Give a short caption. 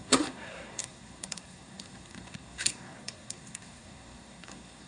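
Steel pliers clicking and tapping against stiff 12 gauge copper wire and each other while the wire's wraps are twisted tight in a Western Union splice: scattered light metallic clicks at irregular intervals.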